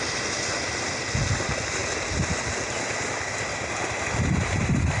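Wind buffeting the microphone: a steady rushing hiss with irregular low rumbles that grow stronger about a second before the end.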